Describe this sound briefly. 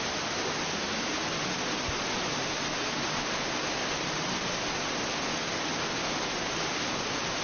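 Kaminari-daki waterfall pouring down close by: a steady, dense rush of falling water crashing onto rock and splashing, heard from the path behind the curtain of water.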